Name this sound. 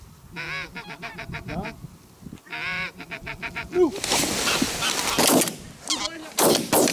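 goose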